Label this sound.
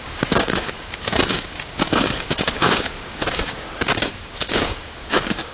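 footsteps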